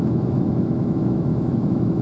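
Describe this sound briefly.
Boeing 777-200's Pratt & Whitney PW4000 turbofan engines at climb power just after takeoff, heard inside the cabin beside the engine: a steady, loud roar with a low hum held through it.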